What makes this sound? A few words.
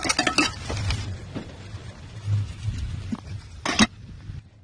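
frying onions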